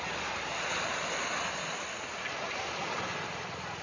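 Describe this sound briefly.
Wind buffeting the microphone over a steady rush of water and a low drone, swelling and easing in gusts.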